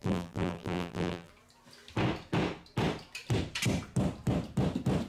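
Claw hammer tapping wall anchors into holes in the wall: four quick strikes, a short pause, then a steady run of about three strikes a second.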